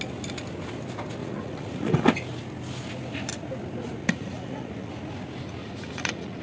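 A few light knocks and clicks as the top of an overlock sewing machine is handled by hand: a small cluster about two seconds in, then single clicks after four and six seconds. A faint, steady low hum sits underneath.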